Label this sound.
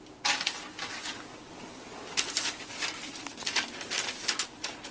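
paper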